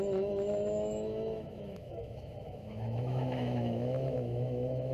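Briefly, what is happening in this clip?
Rally car engine at full throttle, its pitch climbing through each gear and dropping sharply at every shift.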